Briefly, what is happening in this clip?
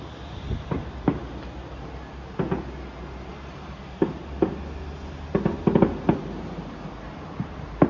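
Fireworks shells bursting.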